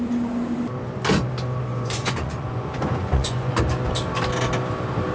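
Inside an electric locomotive's driving cab: a steady electrical hum, with a series of sharp clicks and knocks as the controls are worked, the loudest knock just after a second in.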